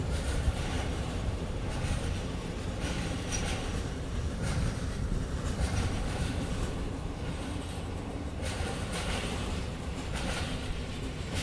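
Intermodal freight train of pocket wagons carrying lorry trailers rolling past: a steady rumble of steel wheels on the rails, with a clatter about once a second as the wagons' bogies go by.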